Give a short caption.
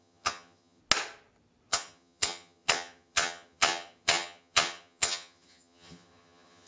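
Hammer blows on a steel punch, driving a pin out of a tractor's steering linkage. About two dozen sharp strikes, each ringing briefly.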